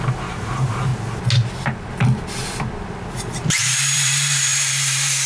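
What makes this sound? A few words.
circular saw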